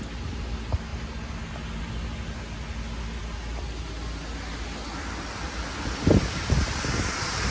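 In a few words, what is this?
wind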